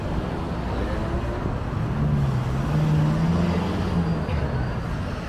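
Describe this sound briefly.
Busy city street traffic.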